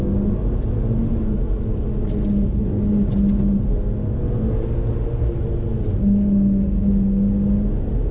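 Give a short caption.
2002 Audi TT's turbocharged 1.8-litre four-cylinder, heard from inside the cabin through a non-resonated Milltek cat-back exhaust, rising and falling in pitch over and over as the car accelerates hard and slows for the cones, with short stretches held at high revs.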